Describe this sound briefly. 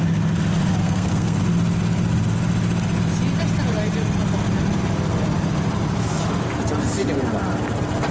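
Vespa 946 scooter's single-cylinder engine idling steadily while the scooter stands still.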